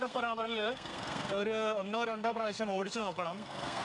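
Speech only: a man talking almost without pause.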